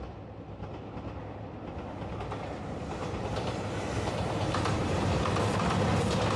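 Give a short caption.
JR Shikoku limited express train passing close by, its wheels clattering over the rail joints.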